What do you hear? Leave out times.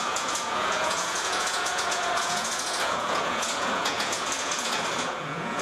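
A fairyweight combat robot's spinning weapon whining, its pitch wavering up and down, over a steady noisy din with scattered sharp clicks.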